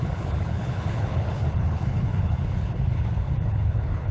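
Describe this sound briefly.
Jet engines of a SilkAir Boeing 737 running up to power as it begins its takeoff roll: a steady low rumble.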